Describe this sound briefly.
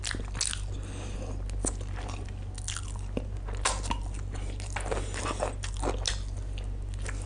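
Close-miked chewing and biting of chicken: many sharp, wet mouth clicks and smacks with crunches, and a few longer stretches of chewing noise.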